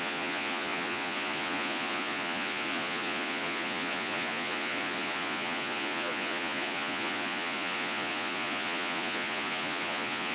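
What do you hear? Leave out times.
Brook rushing over and between boulders: a steady, even hiss of flowing water, unbroken throughout.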